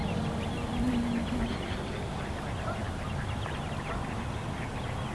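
Waterfowl calling out on the water, many short calls overlapping into a steady chatter over a background hiss.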